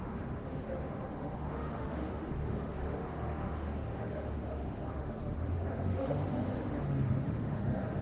Calçadão de Londrina: Passagem de estudantes e comércio fechando - Passagem de estudantes e comércio fechando / Students passing and closing trade
Panorama sonoro: grupos de estudantes passava pelo Calçadão no fim de tarde, após o término das aulas, enquanto portas de aço das lojas estavam sendo fechadas. Um caminhão equipado com caixas de som passava por uma das ruas anunciando título de capitalização com grande intensidade.
Sound panorama: Groups of students passed the boardwalk without end of afternoon, after the end of classes, while steel doors of the stores where it is closed. An equipment truck with loudspeakers passed by one of the streets announcing capitalization title with great intensity.
- Centro, Londrina - PR, Brazil, 10 May 2017, 17:50